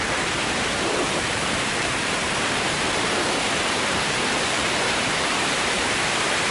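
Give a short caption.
Wind rushing hard over a helmet camera's microphone during a wingsuit speed run, a loud, steady roar of air.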